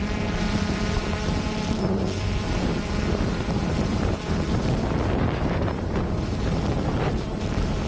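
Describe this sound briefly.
DJI Phantom 2 quadcopter's motors and propellers buzzing in flight, heard from the GoPro it carries, with the pitch shifting as it manoeuvres. Wind rushes on the microphone throughout.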